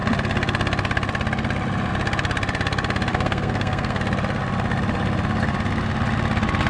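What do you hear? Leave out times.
Single-cylinder diesel engine of a two-wheel walking tractor running steadily while it hauls a loaded wooden trailer through deep mud.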